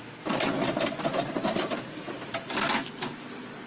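Quick runs of sharp clicks and clatter from hands handling equipment, in two bursts: a longer one about half a second in and a shorter, louder one about three seconds in.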